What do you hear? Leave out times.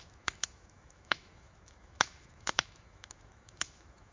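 Wood campfire crackling.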